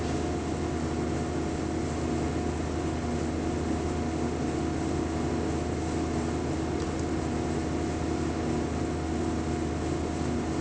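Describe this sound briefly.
Steady electrical machine hum of shop equipment, with fixed tones over a low drone.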